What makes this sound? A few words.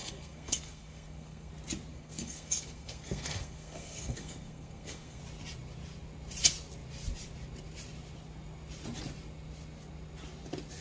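handling noise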